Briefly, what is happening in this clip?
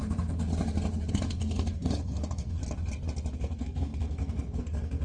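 A car engine running steadily.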